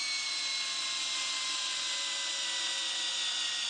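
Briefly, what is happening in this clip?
Bosch GSB 18V-150 C brushless cordless combi drill in low gear, drill mode, driving a 12 mm by 300 mm stainless coach screw into timber. Its high motor whine sinks slowly in pitch as the load builds.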